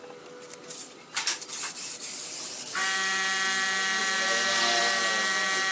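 Paint spray gun switched on about three seconds in, with a steady buzz as it sprays the wooden door. A few faint knocks come before it.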